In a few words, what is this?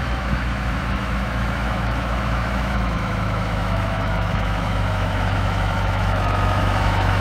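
tractor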